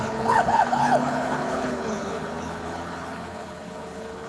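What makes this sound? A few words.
pickup truck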